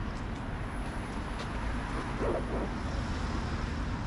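Steady city road traffic: a continuous rumble of cars passing on the street alongside. A short wavering pitched sound cuts through about two and a half seconds in.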